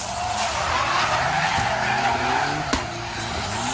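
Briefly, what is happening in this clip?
Drift car driven hard: the engine revs up and down while the tyres squeal through a long slide.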